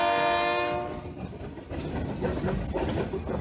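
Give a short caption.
Diesel freight train passing: the locomotive's air horn sounds four blasts of several tones at once.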